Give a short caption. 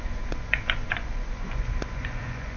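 Keystrokes on a computer keyboard, irregular clicks in short runs as code is typed, over a steady low hum.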